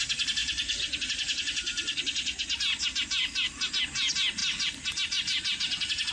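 Sparrows chirping rapidly and continuously, a dense stream of short, high chirps many times a second.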